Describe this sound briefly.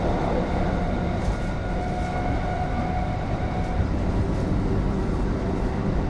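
Kintetsu 3200 series electric train running, heard from on board: a steady rumble of wheels on the rails.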